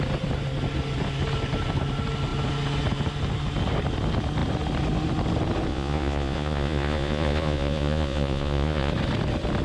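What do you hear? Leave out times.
Honda CBR650R's inline-four engine with an aftermarket JP exhaust running steadily under way, its pitch drifting only slowly, with heavy wind noise on the microphone.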